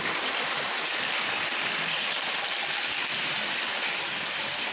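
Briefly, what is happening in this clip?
Lego train running along plastic Lego track, a steady hissing rattle of wheels on the rails.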